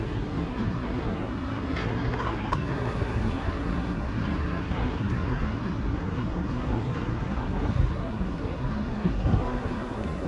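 Wind buffeting the microphone over a low, steady city rumble, with a few light taps of gloves and boots on the steel ladder's rungs about one and a half to two and a half seconds in.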